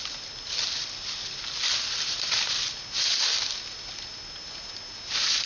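Dry leaf litter rustling and crunching under deer hooves in about six irregular scuffles as a buck mounts a doe, the loudest a little past halfway.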